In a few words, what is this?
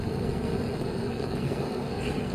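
bicycle wind noise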